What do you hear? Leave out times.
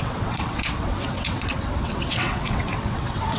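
Thin metallic foil chocolate wrappers crinkling and crackling in the hands as the sheets are handled and folded, with irregular sharp crackles.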